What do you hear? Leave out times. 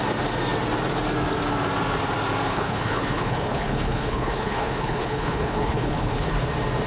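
Tractor engine running steadily under PTO load, driving a broadcast seeder, heard from inside the cab.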